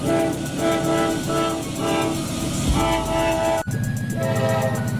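K5LA air horn on a CSX AC44CW diesel locomotive sounding in a run of short blasts over the rumble of the approaching train. About four seconds in, the sound cuts sharply to a steady low diesel engine drone from a locomotive passing close by.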